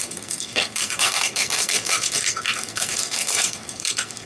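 Plastic shrink wrap crackling and tearing as it is cut with a utility knife and peeled off a stainless steel exhaust tube: a faint, rapid run of crinkles and scratches.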